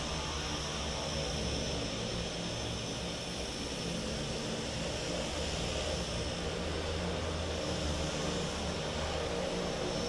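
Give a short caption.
Floatplane turboprop engines running.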